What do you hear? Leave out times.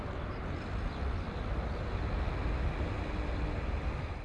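Jet engines of a Boeing 787-10 airliner on final approach and landing, a steady broad rumble and hiss.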